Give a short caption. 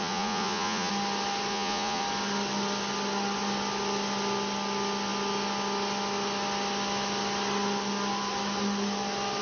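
CNC milling machine's end mill cutting a pocket under flood coolant on a traditional racetrack toolpath: a steady cutting whine made of several held tones over a hiss.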